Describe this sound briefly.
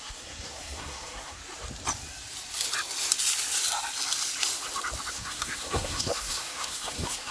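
A beagle panting as it pushes through tall grass, the blades rustling and crackling while it bites and tugs at them.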